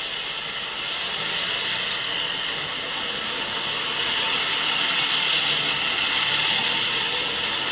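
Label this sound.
ambient noise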